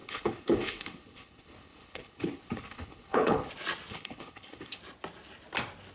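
Handling noise on a wooden tabletop: a few separate knocks and soft rubbing as a smartphone and its charging cable are set down, the loudest knock about three seconds in.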